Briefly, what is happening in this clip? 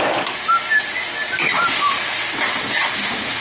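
Ground chicken frying in a stainless steel skillet over a gas burner: a steady sizzle, with a spatula scraping and knocking against the pan as the mixture is stirred.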